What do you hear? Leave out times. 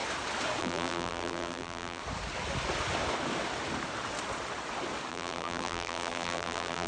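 Small sea waves breaking and washing up over the shallows of a sandy beach, the surf swelling and ebbing.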